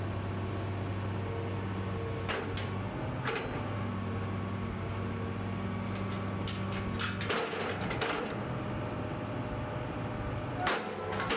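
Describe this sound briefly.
John Deere 200C excavator's diesel engine running with a steady low hum while the boom is raised and swung and the grapple is opened.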